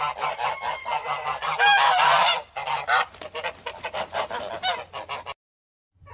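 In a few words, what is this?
goose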